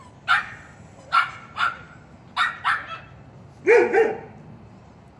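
Puppies yapping: seven short, high-pitched barks in small groups, the last two, about four seconds in, the loudest.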